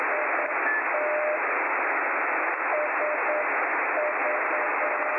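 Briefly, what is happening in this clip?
Weak Morse code (CW) beacon on the 10-metre amateur band, received on a Yaesu FT-817: a single mid-pitched beep keyed slowly on and off in dots and dashes, about 9 words a minute, nearly buried in steady receiver static hiss.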